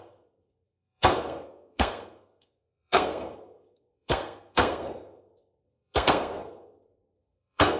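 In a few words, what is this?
gunshot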